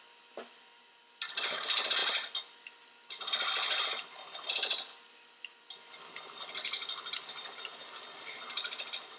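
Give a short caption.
Disc sander with a 40-grit pad grinding the flange face of a cast-iron turbocharger turbine housing in about seven loud, harsh passes, the last one longest, with the motor humming steadily between passes. The housing is being flattened so that its gasket will seal again.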